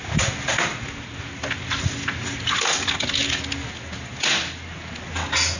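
PVC ceiling panels being handled: a few sharp knocks and a clattering scrape of plastic strips against each other and the floor, the loudest knock about four and a half seconds in.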